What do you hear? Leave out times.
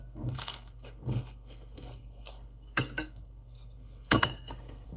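Close-up crunches and clicks, about a dozen short sharp sounds at irregular intervals.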